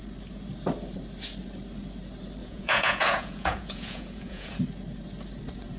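Kitchenware being handled: sharp knocks and clinks, one about half a second in, a quick run of four near the middle and two more after, over a steady low hum.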